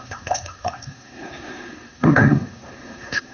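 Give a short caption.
Bourbon poured from a glass bottle into a stemmed tulip nosing glass.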